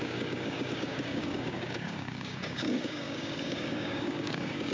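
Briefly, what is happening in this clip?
Dirt bike engine ridden hard across sand, heard close from the rider's own bike. Its pitch climbs and drops again and again as the throttle opens and closes through the gears.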